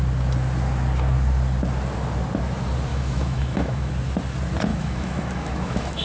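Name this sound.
wire handling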